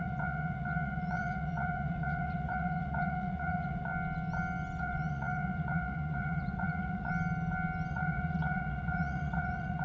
擺塘村, Dacun Township, Changhua County - Next to the railroad tracks
Next to the railroad tracks, The train runs through
Zoom H2n MS+XY